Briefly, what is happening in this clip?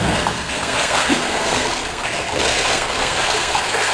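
Water splashing and sloshing as someone wades through a culvert pipe moving a small boat.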